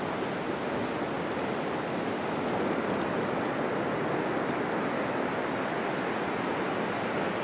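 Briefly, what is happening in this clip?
Sea surf washing onto a beach, a steady rushing noise.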